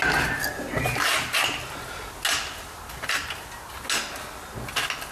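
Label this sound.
metal shrinker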